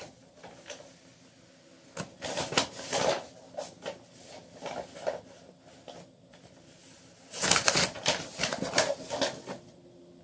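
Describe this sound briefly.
A sheet of junk-mail paper being waggled and slid under a door over carpet, rustling and scraping in irregular bursts with pauses between.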